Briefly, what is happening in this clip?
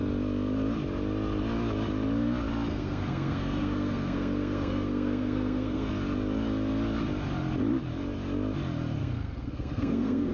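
Race quad's engine revving hard, its pitch rising and falling again and again as the throttle opens and closes.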